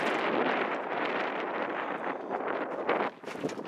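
Wind buffeting the microphone in a steady, gusting rush, with a few light knocks and rattles near the end as a slide-out tray of pots and pans is handled.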